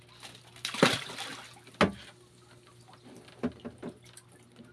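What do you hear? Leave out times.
Water splashing: a few irregular splashes.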